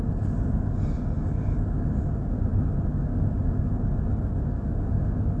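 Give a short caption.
Steady low mechanical rumble of running machinery, even in level throughout.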